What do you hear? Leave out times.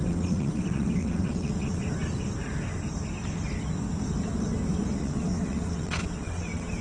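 Natural forest ambience.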